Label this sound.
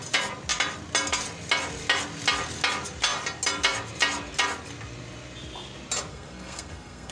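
spatula chopping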